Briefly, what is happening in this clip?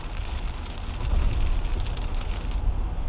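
2010 Toyota Camry driving at highway speed in rain, heard from inside the cabin: steady tyre and road noise on wet pavement with a low rumble, and raindrops ticking on the windshield.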